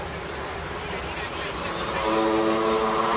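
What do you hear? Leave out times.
A motor vehicle engine passing.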